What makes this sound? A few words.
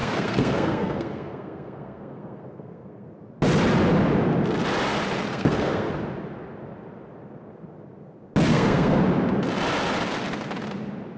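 fireworks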